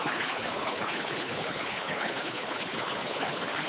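Fast, shallow river rushing over rocks in rapids: a steady, loud rush of water.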